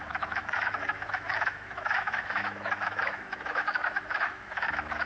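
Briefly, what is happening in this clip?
Spring chorus of many frogs calling at once: a dense, unbroken mass of rapid croaking pulses that begins a moment in.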